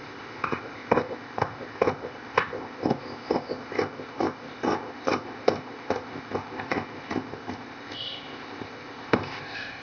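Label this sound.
scissors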